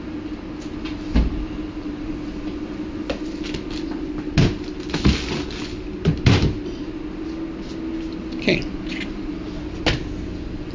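A handful of short, sharp knocks and clatters from things being handled in a kitchen, the two loudest a little before and a little after the middle, over a steady low hum.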